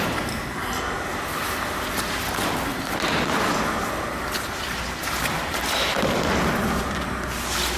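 Dancers' feet and bodies thudding and scuffing on a wooden floor, with two longer scraping slides, one in the middle and one about two thirds through, over a low steady hum.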